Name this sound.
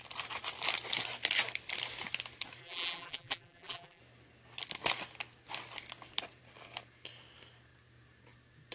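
plastic packaging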